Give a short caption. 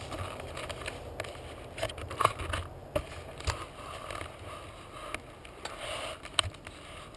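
Handling noise from a helmet-mounted camera: irregular knocks, clicks and scrapes as the helmet is held and moved, with rustling in dry leaves.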